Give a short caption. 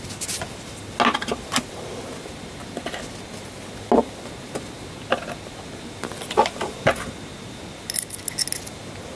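Small steel knife parts handled on a wooden table: scattered clicks and light metal clinks as the stainless handle scales, pivot bushing and caged ball-bearing washers are wiped, picked up and set down.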